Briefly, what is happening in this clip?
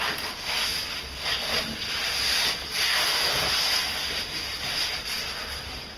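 Irregular scuffing and rustling of a caver climbing through a tight rock passage, with oversuit and boots scraping on wet rock.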